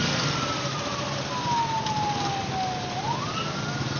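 Emergency vehicle siren wailing over the steady rumble of idling engines. The pitch sinks slowly, sweeps back up about three seconds in, and starts to sink again.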